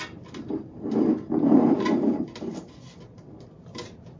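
Stencil sheet rustling and rubbing against the side of a pitcher as it is held up and shifted into position, with light clicks and taps and a louder stretch of rubbing about a second in.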